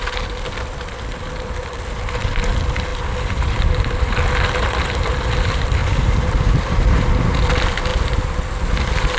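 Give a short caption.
Gravel bike tyres rolling over a dirt and gravel road, a steady low rumble with scattered small crunching ticks from the stones.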